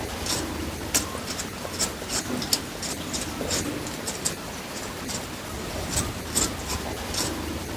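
Freshwater mussel-shell peeler scraping the skin off a raw beetroot in short, irregular strokes, a few a second.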